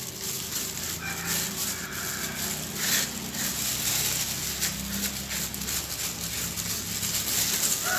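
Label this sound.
trowel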